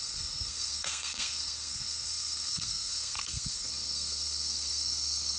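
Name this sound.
air rifle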